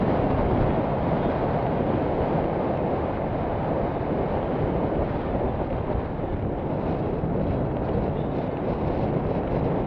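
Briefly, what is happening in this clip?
Steady wind rushing over the microphone of a camera riding on a mountain bike, mixed with the bike's tyres rolling over a gravel dirt road.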